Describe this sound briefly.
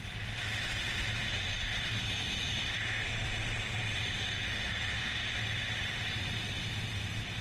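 Skis hissing and scraping over soft spring snow on a downhill run, mixed with wind rushing over the camera's microphone.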